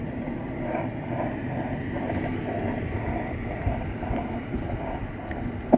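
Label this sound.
engine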